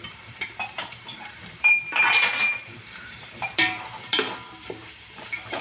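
Metal ladle clanking and scraping against a large aluminium cooking pot as chopped vegetables are stirred into a thick masala, with a louder scrape that rings briefly about one and a half seconds in.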